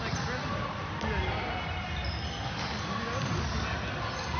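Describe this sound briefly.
Indoor volleyball being played: sharp slaps of the ball being hit and thumping on the floor, several times.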